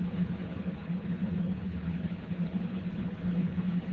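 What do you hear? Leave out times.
Oiled hands rolling and pressing soft milk-powder dough into balls on a plate: soft, irregular squishing and rubbing, over a steady low hum.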